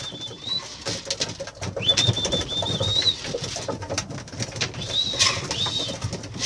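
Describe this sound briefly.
Homing pigeons feeding on scattered corn.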